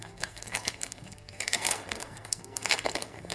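The wrapper of a Topps Heritage baseball card pack crinkling and tearing in the hands as the pack is opened and the stack of cards pulled out, in quick irregular crackles.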